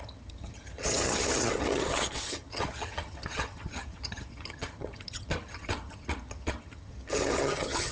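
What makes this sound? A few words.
eating noodles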